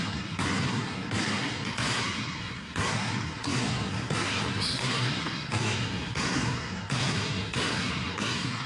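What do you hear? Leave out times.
Two basketballs dribbled together on a hardwood gym floor.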